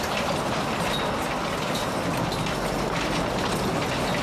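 Wren-class narrow-gauge steam locomotive and its open passenger carriages passing close by, wheels rumbling steadily with frequent clicks and clacks over the track.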